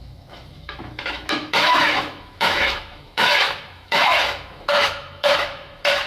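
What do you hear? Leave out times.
A spoon knocking and scraping chopped pork bacon off a plate into an enamel pot.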